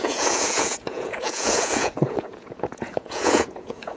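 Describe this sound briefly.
A person slurping Indomie instant noodles off chopsticks.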